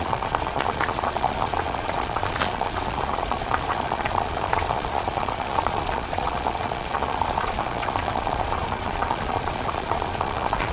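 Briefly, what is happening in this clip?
Chilli bubbling steadily as it cooks, many small pops over a steady low hum.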